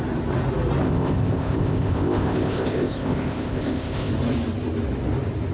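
A streetcar running along its rails close by: a steady low rumble with a held hum, swelling toward the middle and easing off near the end.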